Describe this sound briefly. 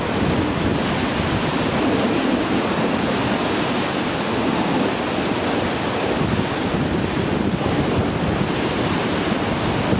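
Steady jet roar from a formation of nine BAE Hawk T1 jets passing overhead, mixed with wind buffeting the microphone.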